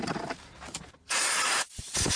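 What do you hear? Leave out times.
Large 1-inch by 8 TPI hand tap turned with an adjustable wrench, cutting the thread in a flange nut held in a lathe chuck: faint, scattered metallic clicks and scrapes.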